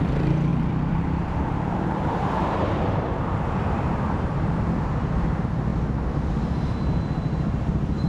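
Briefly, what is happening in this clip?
Road traffic: a steady motor-vehicle engine drone.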